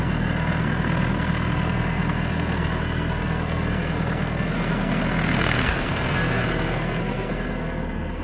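Yanmar ViO80-1A mini excavator's four-cylinder diesel engine idling steadily, with a rushing hiss that swells briefly about five and a half seconds in.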